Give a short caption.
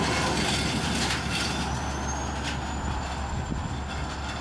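A road train hauling an oversize load passes close by and its noise fades gradually, leaving a steady low hum underneath.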